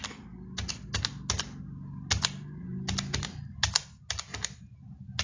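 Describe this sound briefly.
Keys of a Casio desk calculator being pressed one after another to enter a sum: about fifteen sharp plastic clicks at an uneven pace, some coming in quick runs of two or three.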